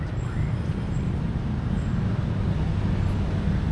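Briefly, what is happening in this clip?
Street traffic.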